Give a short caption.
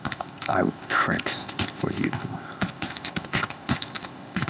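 Typing on a computer keyboard: quick, irregular runs of keystroke clicks with short pauses between them.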